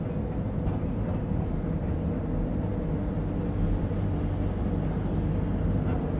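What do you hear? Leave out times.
Steady rumble and low engine hum of a moving vehicle, even in level throughout.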